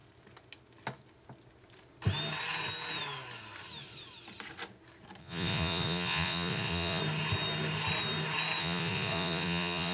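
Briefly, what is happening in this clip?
Electric stick (immersion) blender running in thick soap batter.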